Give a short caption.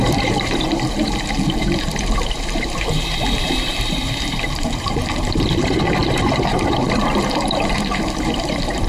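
Scuba diver breathing through a regulator underwater: a hissing inhale.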